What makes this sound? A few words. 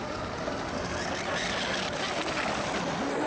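RC boat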